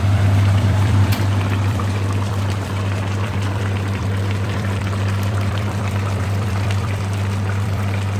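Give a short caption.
A pot of chicken soup boiling, a dense bubbling and crackling, over a steady low hum.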